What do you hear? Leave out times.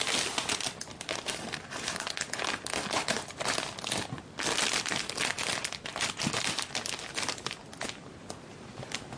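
Plastic wrapping of a trading-card starter pack crinkling as it is handled and cut open with scissors, in irregular bursts.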